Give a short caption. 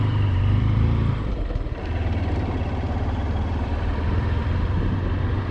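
Motorcycle engine running steadily while riding along a road, with a haze of road and wind noise over it.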